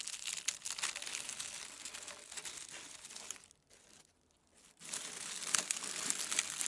Sound effects > Natural elements and explosions
leavvves Recorded with zoom H2n, edited with RX
leaves, autumn, effect, forest